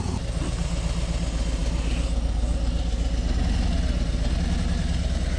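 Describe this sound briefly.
Touring motorcycle's engine running steadily at low speed as the bike rolls slowly, heard from the rider's seat.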